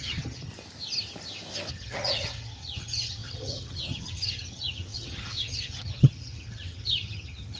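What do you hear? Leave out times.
Birds chirping faintly: many short, high, falling chirps keep coming throughout.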